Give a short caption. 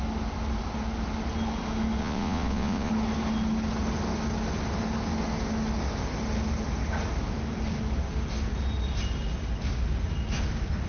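Freight train passing close by.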